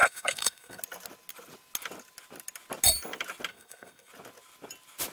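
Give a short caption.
Honda Civic front brake caliper being handled and shifted on its mounting, making scattered metal clicks and light rattles.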